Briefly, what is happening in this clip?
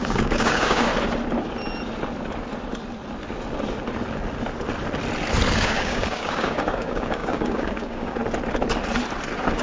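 Mountain bike riding over a rough trail.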